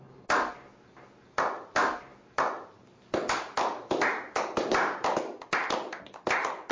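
A small group of men clapping hands in a slow clap. Single claps come about a second apart at first, then pick up from about halfway into quicker, overlapping clapping.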